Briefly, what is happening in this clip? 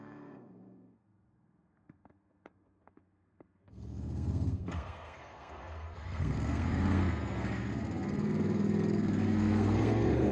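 A Dodge Charger's 400 big-block V8 held at high revs through a smoky burnout.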